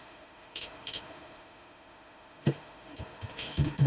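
Two short clicks about a second in and another near three seconds, then quick typing on a computer keyboard to the end.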